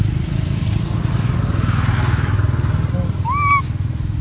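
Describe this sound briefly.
Wind buffeting the microphone: a steady, flickering low rumble.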